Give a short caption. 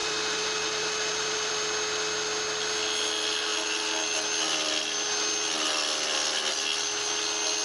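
Tile saw running steadily, its blade cutting a small piece of petrified wood.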